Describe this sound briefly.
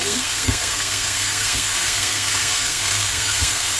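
Diced potatoes, carrots, onion and garlic sizzling steadily in olive oil in a frying pan as they are stirred, with a couple of light knocks of the utensil against the pan.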